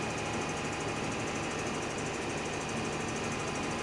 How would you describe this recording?
This is the biggest dump of Belgium. Here, a big noisy engine is turning.